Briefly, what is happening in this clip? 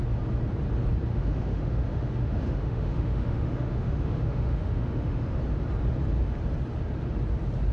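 Steady road noise inside a car cruising on a highway: a constant low rumble of tyres and engine, with no change in pitch or level.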